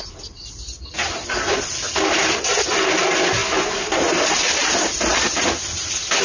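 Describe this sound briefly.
Garden hose spraying water onto a car.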